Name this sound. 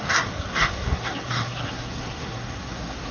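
bird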